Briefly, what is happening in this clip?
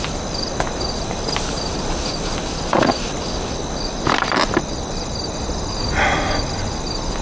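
Crickets chirping in a steady rhythm under a night ambience, with a few soft knocks and shuffles of people sitting down at a wooden table.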